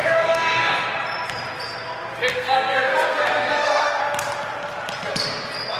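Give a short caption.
Basketball game in a gym: a basketball bouncing on the hardwood floor with many short knocks, under continual voices of players and onlookers, echoing in the large hall.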